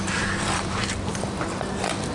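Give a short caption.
Long fillet knife working through a wahoo's flesh along the backbone.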